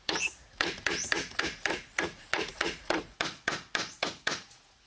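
A rapid series of hand-tool blows on wood, about three to four strikes a second, that stops about four and a half seconds in.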